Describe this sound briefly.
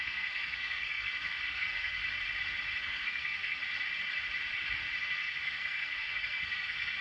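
Onboard sound decoder of a Viessmann 2680 Unimog model playing a steady diesel engine idle through its small built-in speaker, thin with little bass.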